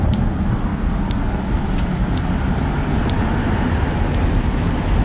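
Steady low rumble and hiss of outdoor background noise, with a few faint, short, high-pitched ticks scattered through it.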